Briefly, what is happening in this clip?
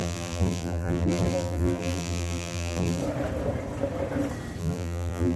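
Kitchen faucet's pull-down sprayer running water into a stainless steel sink while rinsing a muddy dog, the splashing uneven as the spray moves.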